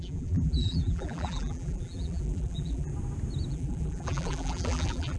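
Low rumble of wind on the microphone and water against a fishing kayak's hull, with a few faint, short high chirps in the first few seconds.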